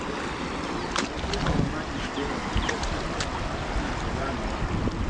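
Steady rush of floodwater with wind buffeting the microphone, broken by a few short splashing footsteps in shallow water over grass.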